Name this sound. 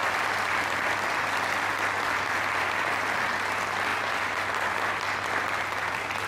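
audience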